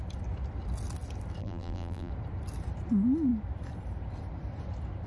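Steady low rumble inside a parked car's cabin, the car idling, with a few crisp crunches from biting a fried cheese spring-roll stick. A short hummed 'mm' with a rise and fall in pitch comes a little past three seconds in.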